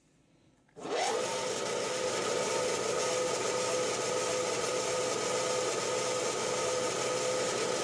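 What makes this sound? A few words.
lathe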